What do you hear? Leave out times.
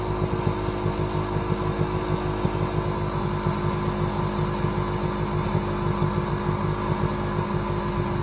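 Small two-stroke snowmobile engine running steadily at idle.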